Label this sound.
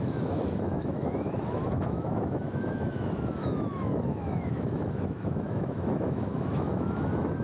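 fire engine siren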